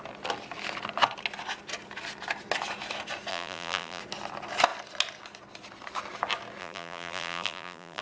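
Fingers handling a plastic earbud charging case while pulling the earbuds out of their slots: irregular small clicks, taps and scratchy rubbing.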